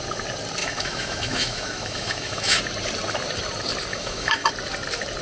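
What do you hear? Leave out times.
Water running from an outdoor tap and splashing into a glass bowl as something is rinsed by hand.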